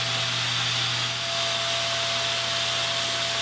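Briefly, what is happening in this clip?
Rockler HVLP finishing sprayer running steadily while spraying primer: an even rush of turbine air and atomised spray, with a faint steady whine under it.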